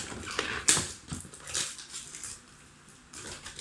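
Hands working on the box packaging: a run of crinkling, scraping rustles of paper and cardboard, loudest about a second in. It goes quieter past the middle, then picks up again near the end.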